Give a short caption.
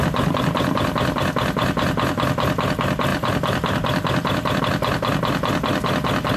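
Devanti portable washing machine (PWM-S-46-BU) on its spin cycle: the motor runs steadily as the spin basket, held onto the agitator by cable-tie locks, whirls with a fast, even pulsing.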